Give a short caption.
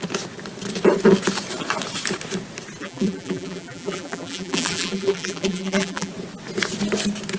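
Origami paper being folded and creased by hand.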